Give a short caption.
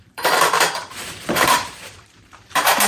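Small silver-coloured metal cups and teapot clinking against each other and their engraved metal tray as the tea set is handled, in repeated bursts of clinks.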